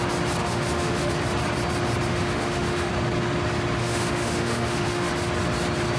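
Sanding block with sandpaper rubbing back and forth over a gray-primed cabinet door, scratching in quick, even strokes.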